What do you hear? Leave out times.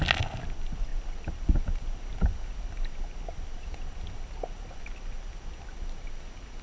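Stream water heard through a submerged camera's housing.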